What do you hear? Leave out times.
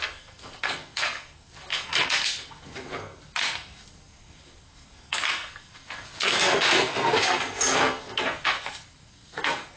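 Wooden boomerangs clacking and knocking against one another as a handful of them is shuffled and turned over, in irregular bursts of clatter.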